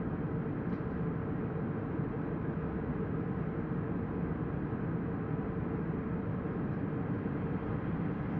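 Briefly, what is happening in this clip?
Airliner cabin noise in flight: the steady drone of the engines and airflow, with an even hum running through it and no rise or fall.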